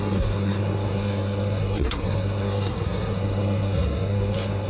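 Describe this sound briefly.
Soft rustling and handling noise as plush toys are moved about by hand close to the microphone, over a steady low hum.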